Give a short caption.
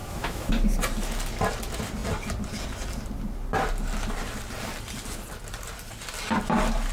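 Hands rummaging through packaged items in an unboxing box: scattered light clicks and taps.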